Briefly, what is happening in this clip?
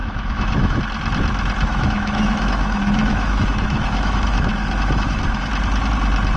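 ARO 4x4's engine running with a steady drone while driving.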